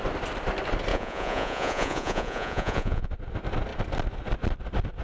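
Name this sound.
riding noise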